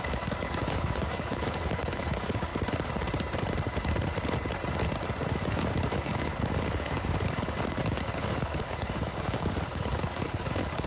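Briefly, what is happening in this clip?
Steady whirring rotor noise of an aircraft in flight, with a faint constant high whine over it.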